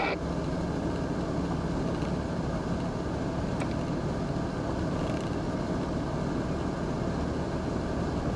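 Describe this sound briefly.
Steady drone of a car driving at highway speed, heard from inside the cabin: engine and tyre noise.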